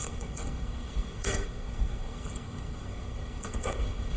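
A few scattered sharp clicks, about five spread over the stretch, with a low thump near the end.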